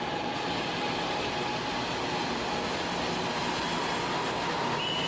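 Chinese CR Fuxing high-speed electric train rolling past a station platform: steady rolling noise with a steady whine, getting slightly louder, and a brief high squeal near the end.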